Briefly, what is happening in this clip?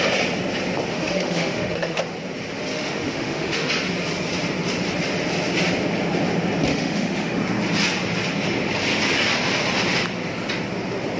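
Steady mechanical hum with a rushing noise, and a few faint light clicks.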